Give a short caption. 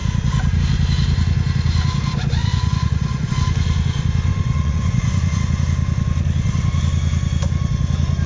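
Quad (ATV) engine running steadily close by, with a low engine note and a whine over it.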